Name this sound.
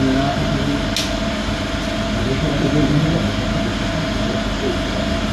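hum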